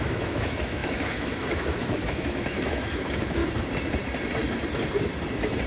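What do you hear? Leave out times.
Loaded ethanol tank cars of a freight train rolling past at close range: steel wheels running steadily on the rails, with a continuous clatter of wheels over the track.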